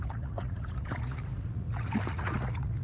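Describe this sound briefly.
A steady low hum runs throughout, with scattered small clicks.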